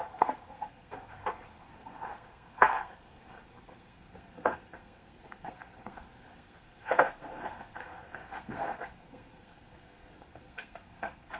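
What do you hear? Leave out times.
Scattered knocks, taps and rustles of handling as a corded drill and a plastic bag of screws are set out on the plywood and OSB floor panels.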